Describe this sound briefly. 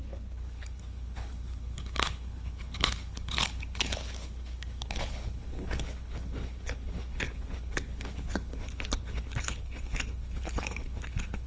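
Close-miked biting and chewing of a crisp green-tea sandwich cookie.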